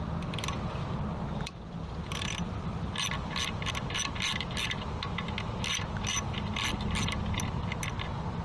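Hand socket ratchet clicking while backing out the bolt that holds a crankshaft position sensor on an engine block. There is one sharp snap a little under one and a half seconds in, then irregular runs of ratchet clicks, a few per second.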